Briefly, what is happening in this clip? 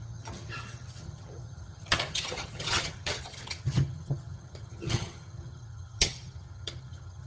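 Kitchen handling noises at the stove: a series of sharp clicks and knocks from utensils and a spoon against a metal pot.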